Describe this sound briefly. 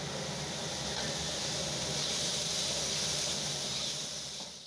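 Sliced chilies, onion and spice paste sizzling in hot oil in a metal wok while a metal spatula stirs and scrapes against the pan.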